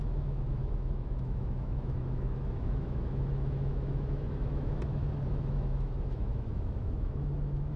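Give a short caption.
Inside the cabin of a BMW 116i F20 accelerating at speed: its engine drones steadily under load, mixed with constant wind and tyre noise.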